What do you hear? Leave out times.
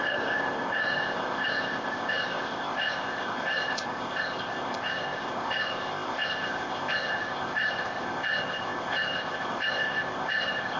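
Union Pearson Express diesel multiple unit pulling out through the switches, its wheels squealing in steady high tones over the rumble of the train.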